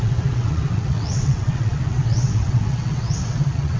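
A steady low rumble, with a bird repeating a short, high, rising chirp about once a second.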